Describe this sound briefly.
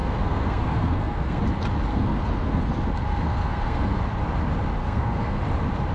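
Loud, steady wind rushing over a racing bicycle's onboard camera microphone, mixed with road and tyre noise.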